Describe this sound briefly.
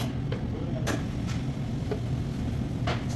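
Steady low rumble of a restaurant's food-prep area, with a handful of sharp, irregular clicks and clinks as a serving spoon scoops from a steel food pan and taps onto a wrap.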